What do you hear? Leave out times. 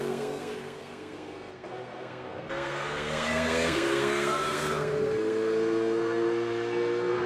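Several GT race cars passing at speed.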